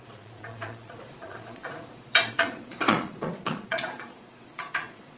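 Scattered light clicks and metal clinks from handling parts in a car's front suspension, with a few sharper knocks about two to three and a half seconds in.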